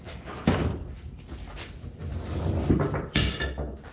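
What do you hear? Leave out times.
A series of knocks and thuds from tools and materials being handled, in about five separate groups.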